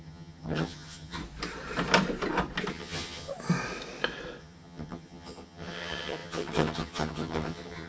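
Light, irregular clicks and scrapes of small metal hardware as a breakaway bolt is fitted into an RC boat's rudder mount and turned with a hex driver.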